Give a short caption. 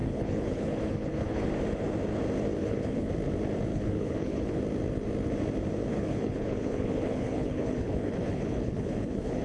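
Suzuki DR-Z250's single-cylinder four-stroke engine running at a steady cruise, its pitch holding nearly level, under a heavy rush of wind on the microphone.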